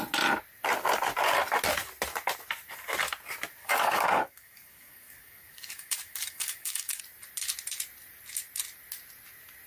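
Plastic crinkling and rustling as mount parts are handled in and around a clear plastic packaging tray, for about four and a half seconds. After a short pause come light, scattered clicks and taps of the plastic clamp, rubber insert and thumb screw being handled.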